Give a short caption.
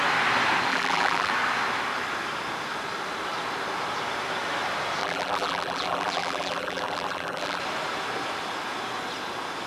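Distant road traffic.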